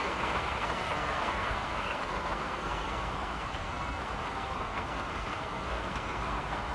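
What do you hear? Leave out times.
OO gauge model freight train running along garden track: a steady rolling of small wheels on the rails and the running of the locomotive's motor.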